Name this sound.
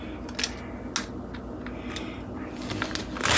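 plastic bag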